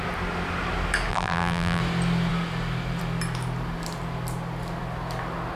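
Light metallic clinks and rattles as a bicycle rear derailleur and its cable are handled and worked off the frame. There is a sharp cluster of clicks about one and a half seconds in, the loudest moment, then scattered lighter ticks over a steady low hum.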